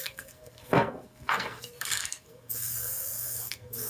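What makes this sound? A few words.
spray paint can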